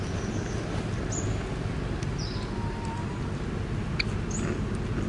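Outdoor ambience: a steady low rumble with a few brief, high-pitched chirps and one sharp click about three and a half seconds in.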